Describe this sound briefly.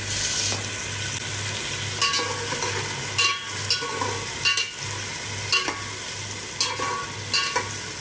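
Sliced onions sizzling as they fry in plenty of hot oil in a steel pot.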